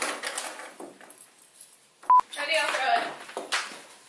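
A short, loud beep at one steady pitch a little past halfway, of the kind used to bleep out a word, set among talking voices.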